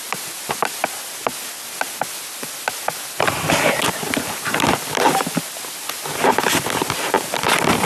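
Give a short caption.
Handling noise on a phone or tablet microphone: fingers and skin tapping and rubbing on the device, first as scattered sharp clicks.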